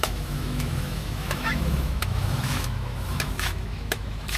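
A large knife chopping into the husk of a young green coconut: a run of sharp strikes, roughly two a second, over the low hum of street traffic.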